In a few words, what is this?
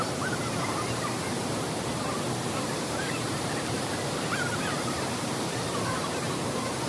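waterfall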